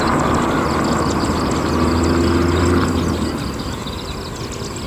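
A distant engine's steady hum, fading away about three seconds in, with a thin high insect trill underneath.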